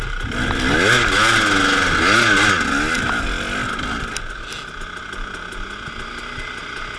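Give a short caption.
Dirt bike engines revving up and easing off in repeated bursts.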